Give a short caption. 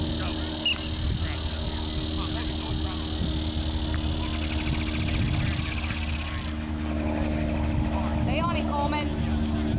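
Distant, indistinct voices of youth soccer players and spectators.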